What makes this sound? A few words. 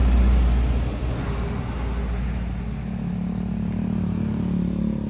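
truck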